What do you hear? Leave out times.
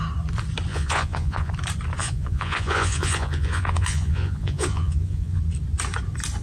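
Scattered metallic clicks and clacks of an AR-15 rifle being handled while a magazine that won't seat is worked into the magazine well.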